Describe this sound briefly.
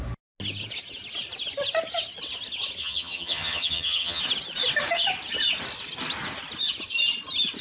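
A crowd of baby chicks cheeping: many short, high peeps overlapping in a continuous chorus.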